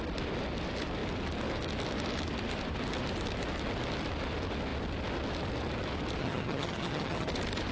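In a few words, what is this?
wind noise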